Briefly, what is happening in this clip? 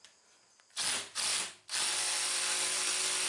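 Small cordless impact driver with a socket adapter, hammering on a rust-seized muzzleloader breech plug.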